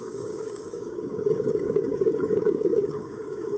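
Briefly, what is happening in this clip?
Underwater ambient noise.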